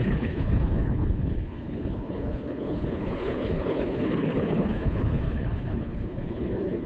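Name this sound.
wind noise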